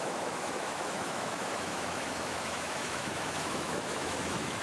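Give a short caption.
Water rushing and splashing as a 2014 Range Rover Sport wades through a flooded stream.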